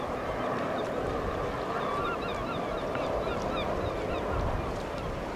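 Birds calling: a flurry of many short, quick calls over a steady rush of wind and water noise.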